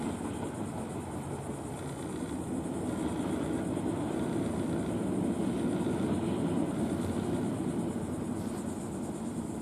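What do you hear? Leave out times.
Freight train cars rolling across a bridge: a steady rumble of steel wheels on the rails.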